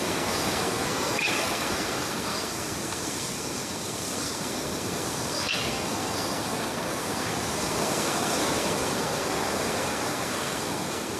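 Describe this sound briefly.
Steady wash of sea surf with a bird calling over it.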